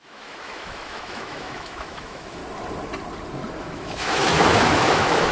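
Waves and wind: a steady rushing noise that fades in and becomes abruptly louder about four seconds in.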